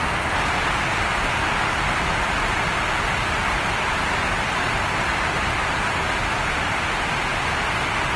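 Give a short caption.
Steady, even hiss of background noise.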